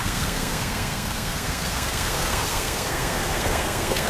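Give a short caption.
Ocean waves breaking and washing over shoreline rocks, with heavy wind rumble on the microphone.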